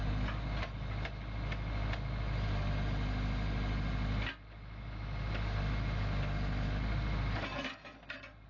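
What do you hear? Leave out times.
Engine of the machine carrying a Case D100XR backhoe attachment running steadily and loud.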